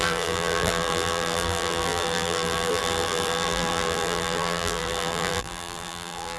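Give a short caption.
KitchenAid Classic Plus stand mixer motor driving a stainless steel meat grinder attachment that is grinding raw meat: a steady whine.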